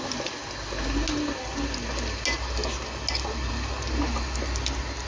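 Metal spoon spreading sauce in a glass baking dish, with a few sharp clicks of the spoon against the glass, the loudest about two seconds in.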